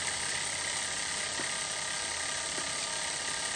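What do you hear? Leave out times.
Brass Hero's engine (aeolipile) spinning fast under steam, its jets hissing steadily with a continuous whirring rattle from the rotor on its pivot, heated by a methylated-spirit burner.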